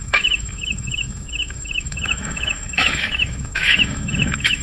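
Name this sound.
cricket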